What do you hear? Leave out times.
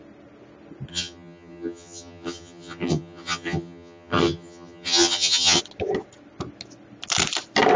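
Foil wrapper of an Upper Deck Artifacts hockey card pack crinkling and tearing as it is pulled open.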